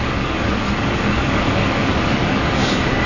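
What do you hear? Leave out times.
Steady mechanical rumble and hiss of machinery.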